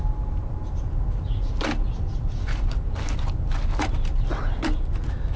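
Wet clay being packed by hand into a wooden mould, giving a handful of short sharp clicks, the loudest about one and a half seconds in, over a steady low rumble.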